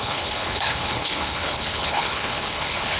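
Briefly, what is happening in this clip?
Thin-sliced ribeye sizzling in hot beef fat on a flat-top griddle, a steady high hiss.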